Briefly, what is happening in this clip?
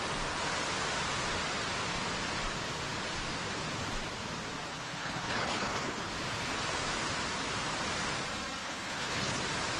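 Steady rush of river water tumbling over rocks in rapids.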